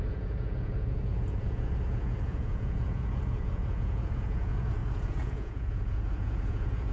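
Steady low mechanical rumble with an even hiss over it, unchanging throughout.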